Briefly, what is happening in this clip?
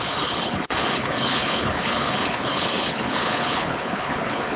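ArtisJet UV flatbed inkjet printer running, its print-head carriage shuttling back and forth over the bed.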